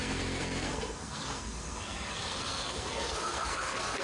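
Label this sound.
motor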